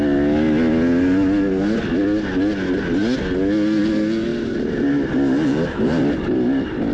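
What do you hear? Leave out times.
Dirt bike engine being ridden hard over rough trail, its revs rising and falling again and again as the throttle is worked.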